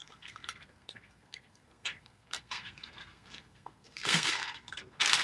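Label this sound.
crinkling sheet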